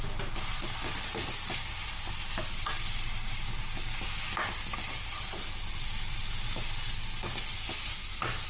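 Minced beef sizzling as it fries in a pan, stirred with a wooden spatula that knocks against the pan now and then, with a quick run of knocks near the end.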